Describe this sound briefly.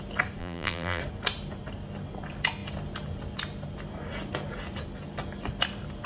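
Close-up eating sounds of spicy malatang noodles: wet chewing and smacking clicks throughout.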